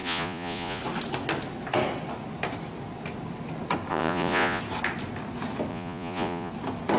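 Plastic front bumper cover being pressed and knocked into place by hand as it is fitted onto its mounting studs and alignment tabs. It gives irregular clicks and knocks, a cluster of them about four to five seconds in and a sharp one near the end.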